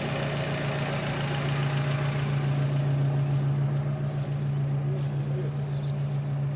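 GAZelle van's engine idling, a steady unbroken hum.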